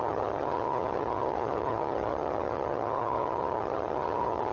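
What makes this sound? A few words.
ambient noise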